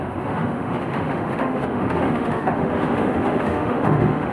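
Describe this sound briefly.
Steady rumbling and rattling as a Lely Astronaut milking robot is pushed and shifted into place, with a machine's engine running.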